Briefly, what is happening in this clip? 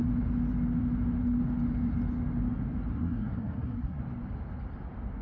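Distant motor traffic: a low, steady rumble.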